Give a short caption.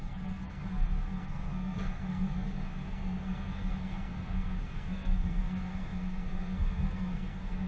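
Tyne & Wear Metrocar running, heard from the driver's cab: a steady low rumble with a few faint clicks as it enters and runs through a tunnel.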